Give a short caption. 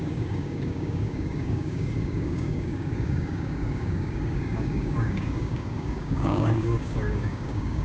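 Inside a moving car on an unpaved gravel road: the steady low rumble of the engine and tyres fills the cabin.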